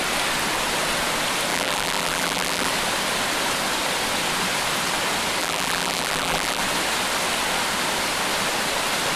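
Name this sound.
stream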